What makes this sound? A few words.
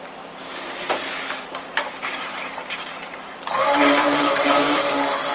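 stick blender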